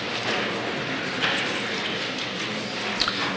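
Steady hubbub of a gathered audience in a hall, low murmuring and shifting about, with a single sharp click about three seconds in.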